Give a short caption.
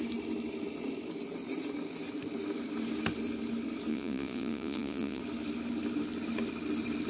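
Brushed fan motor of a homemade Bedini generator running with a steady hum-like whir, with a few faint clicks.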